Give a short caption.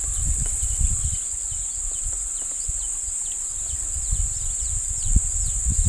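Outdoor rural ambience: a steady high-pitched insect drone with low wind or handling rumble on the microphone.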